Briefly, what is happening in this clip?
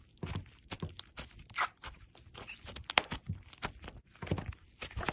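Clear slime being squeezed and pressed by fingers, making irregular sharp wet clicks and pops.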